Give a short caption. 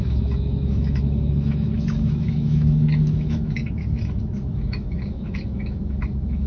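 A person chewing a mouthful of soft cookie with the mouth closed: many small, wet mouth clicks and smacks over a low steady hum.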